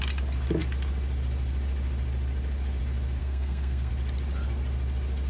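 A steady low hum with a faint pulsing throb on top, and a few light clicks and taps of plastic crossbow parts being handled, one about half a second in.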